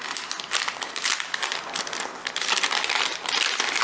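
A paper gift bag rustling and crinkling in quick, irregular crackles as it is unfolded and opened by hand.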